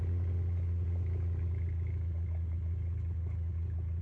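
A 1982 Toyota pickup's 22R four-cylinder engine running through Doug Thorley Tri-Y headers and Smithy's glass-pack mufflers. It makes a loud, steady, deep drone at an even engine speed as the truck drives along.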